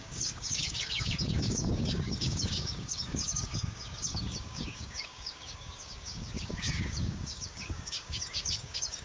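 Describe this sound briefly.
Baya weavers chattering at their nests.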